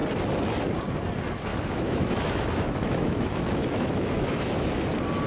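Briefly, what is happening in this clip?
Engines of several demolition derby cars running together in a loud, steady rumble.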